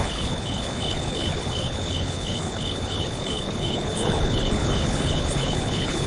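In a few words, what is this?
cricket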